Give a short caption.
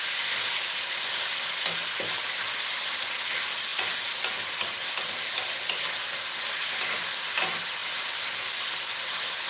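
Cubes of pork shoulder and belly sizzling and frying in a black pan, stirred with a wooden spatula that now and then knocks against the pan. The frying is steady.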